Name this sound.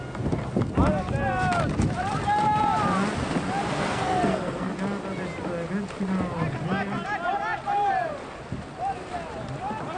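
horn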